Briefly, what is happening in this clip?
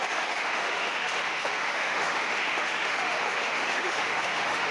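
The faint tail of the sound sculpture's last notes fades out.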